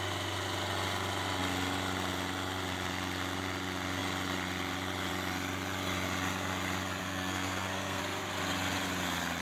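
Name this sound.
tractor engine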